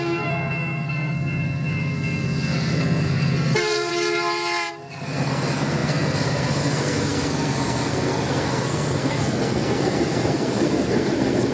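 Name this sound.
freight train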